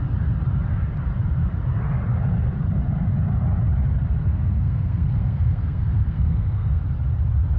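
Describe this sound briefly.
Steady, loud low rumble of an aircraft on approach to land.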